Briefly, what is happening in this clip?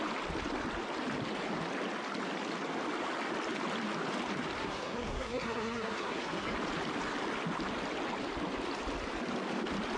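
Swift, shallow river current rushing and splashing over rocks close by, a steady water noise.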